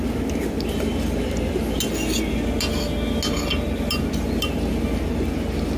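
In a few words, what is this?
dishes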